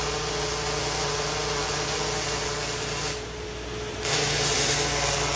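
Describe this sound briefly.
Robotic arc-welding torch welding a clamped plate: a steady arc hiss and buzz over a steady machine hum.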